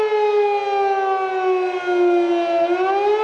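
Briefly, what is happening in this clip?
Modified Federal Signal Model 5B single-phase fire siren wailing.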